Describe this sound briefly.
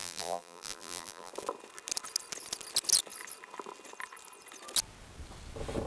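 Many small, sharp plastic and metal clicks, taps and scrapes as the CPU cooler mounting brackets are swapped on an AM4 motherboard.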